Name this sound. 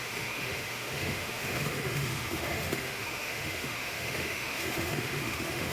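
hand mixer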